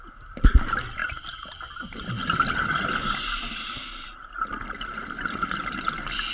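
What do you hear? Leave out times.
Scuba regulator breathing heard underwater.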